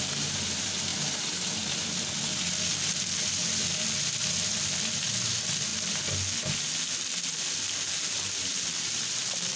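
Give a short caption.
Oil sizzling steadily in a wok as yellow noodles and rice vermicelli (mee and mee hoon) fry.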